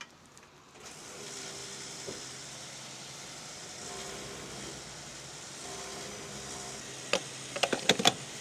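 Petrol pump dispensing fuel through the nozzle into a Honda PC50 moped's tank: a steady hum with the rush of flowing fuel starts about a second in. Near the end comes a quick run of sharp clicks from the nozzle, and then the flow and hum stop.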